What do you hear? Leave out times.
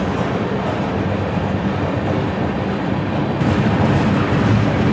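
Freight train of tank cars rolling past, steel wheels clacking over the rail joints.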